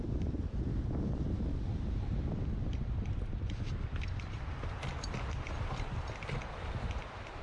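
Airflow buffeting the microphone of a camera mounted on a hang glider flying low and fast, easing off in the second half as the glider slows to land. A scatter of light clicks comes in over the last few seconds.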